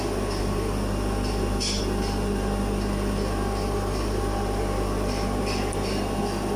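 Steady low hum of room noise, with a brief rustle about one and a half seconds in and a few faint ticks near the end.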